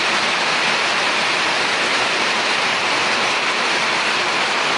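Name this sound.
water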